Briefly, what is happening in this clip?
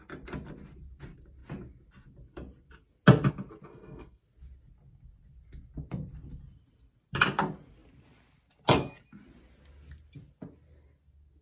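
Clicks, knocks and rubbing from hands handling the trim parts of a Delta single-handle shower faucet as it is fitted and screwed back on.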